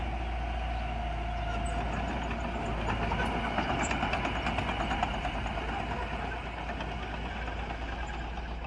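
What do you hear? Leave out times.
Small Mitsubishi crawler bulldozer's diesel engine running under load as it pushes soil, with rapid clanking from its steel tracks.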